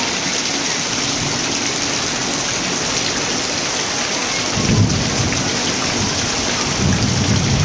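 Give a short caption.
Heavy rain pouring steadily onto wet concrete and corrugated metal sheeting.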